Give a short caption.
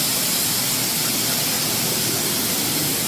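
A few short, high, falling squeaks.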